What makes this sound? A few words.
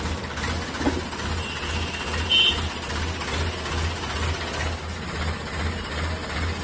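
tractor engine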